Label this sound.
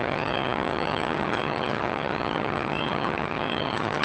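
chirping animal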